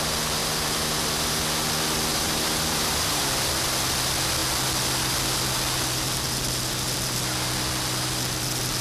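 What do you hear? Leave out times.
Onboard sound of a radio-controlled model airplane's engine running steadily in flight, with a rush of wind over the camera.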